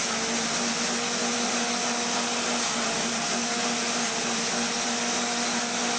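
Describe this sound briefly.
Petrol-engine grass chopper running at speed while stalks are fed in: a steady engine hum over the noise of the blades chopping.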